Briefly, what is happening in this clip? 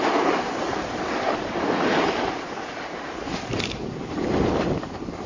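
Wind rushing over the microphone of a camera worn by a snowboarder on the move.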